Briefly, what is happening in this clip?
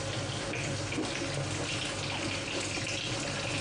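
Panko-breaded chicken pieces frying in oil in a frying pan: a quiet, steady sizzle with small crackles.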